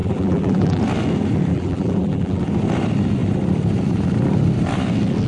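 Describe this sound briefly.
Several dirt-track motorcycle engines racing around a flat-track oval, a steady loud engine drone with sharp cracks now and then.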